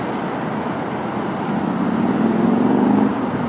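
City road traffic running steadily, with a vehicle engine swelling louder about two seconds in and falling away suddenly just after three seconds.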